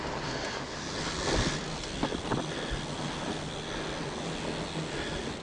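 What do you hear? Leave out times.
Fat bike riding along a forest trail: steady noise of the tyres on the ground mixed with wind on the microphone.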